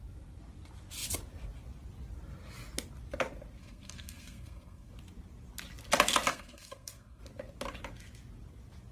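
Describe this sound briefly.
A rabbit knocking and spinning a plastic windmill toy: irregular rustling and clattering of plastic, in scattered bursts.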